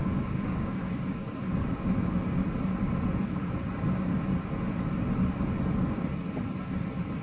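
Car driving slowly on a snow-covered road: steady engine and tyre noise.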